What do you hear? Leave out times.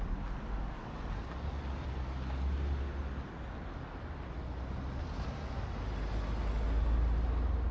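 City road traffic.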